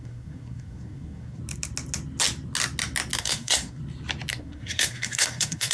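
Light makeup handling sounds: a quick, irregular run of sharp taps and clicks starting about one and a half seconds in, a short pause, then a second run near the end.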